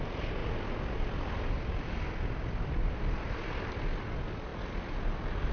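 Wind rushing over the microphone with the steady wash of water from passing harbour boats.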